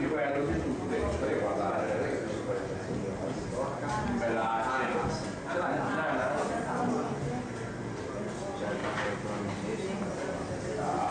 Carpiano (MI), Italy - A coffee at the bar
Taking a coffee at the bar on a Saturday morning. Church bells, old people (i vècc) speaking dialects, guests at the desk.
Carpiano Province of Milan, Italy, 20 October